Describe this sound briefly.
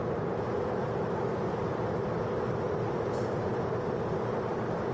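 Steady rushing noise and hum of a train standing at a station platform.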